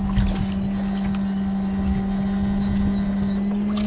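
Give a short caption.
Electrofishing rig's inverter running with a steady electrical hum, one low tone held without a break, as current is sent into the water through the poles.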